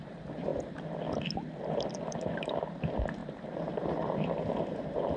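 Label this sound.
water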